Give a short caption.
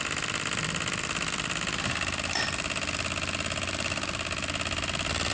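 Microcosm M88 mini walking-beam steam engine running fast, a steady rapid clatter of its small brass piston, valve, beam and flywheel.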